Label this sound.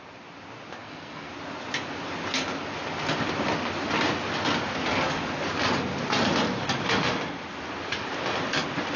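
bolts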